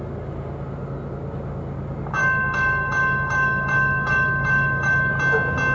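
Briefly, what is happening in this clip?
Low, steady hum of an approaching freight train's diesel locomotives.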